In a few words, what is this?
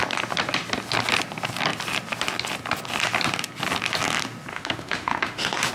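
frying food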